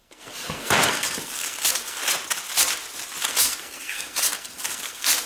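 Crashing and clattering as objects are knocked over and thrown about, a run of sharp impacts starting about half a second in, the loudest about a second in.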